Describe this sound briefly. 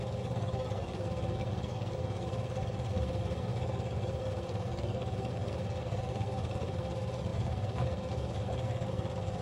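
Steady mechanical hum and whir of a film projector motor running, unchanged throughout.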